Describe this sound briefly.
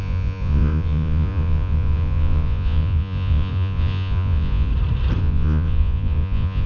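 Motorcycle ridden through traffic, heard through a DIY external microphone on a GoPro Hero 9 Black: a steady, loud low rumble of wind and engine with road noise over it.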